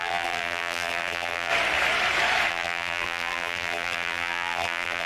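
A large church congregation applauding steadily.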